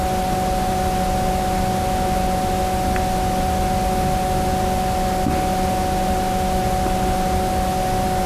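Steady background hum of a few held tones over hiss, the recording's own noise with no other activity, and one faint tick about five seconds in.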